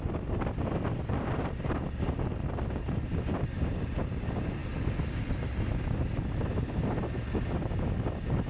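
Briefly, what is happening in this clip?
Wind noise on the microphone over the running engine and road noise of a BMW F 850 GS parallel-twin motorcycle being ridden. It is a steady, dense rumble with no clear changes.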